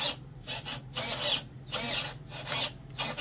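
RC boat steering servo whirring in about seven short bursts, each rising and falling in pitch, as it swings the rudder linkage back and forth; a steady low hum sits underneath.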